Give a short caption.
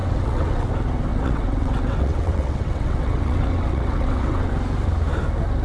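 Motorcycle engine running steadily while riding off-road, with a heavy low rumble.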